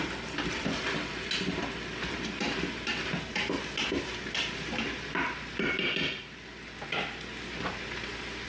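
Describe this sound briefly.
Kitchen utensils knocking and clattering.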